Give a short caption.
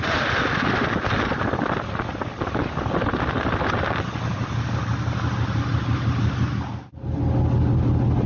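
Wind buffeting the microphone on a container ship's open bridge wing, over a low steady hum.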